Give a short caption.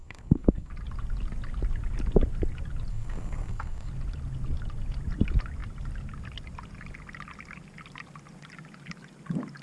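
Storm runoff trickling out of a plastic double-wall culvert pipe and over riprap rocks.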